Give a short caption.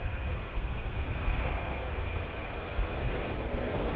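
Jet airliner engines at takeoff power.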